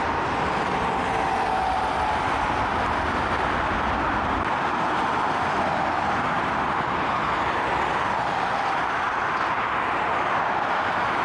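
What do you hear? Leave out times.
Boeing 767-300ER's two General Electric CF6-80 turbofan engines running at taxi power: a steady rushing jet noise.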